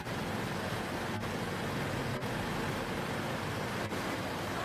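Steady, loud rushing noise, even from low to high pitch and without change.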